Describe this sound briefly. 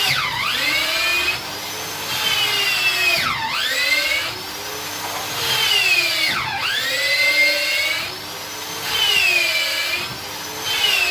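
Electric drill with a long bit boring into a wooden pillar.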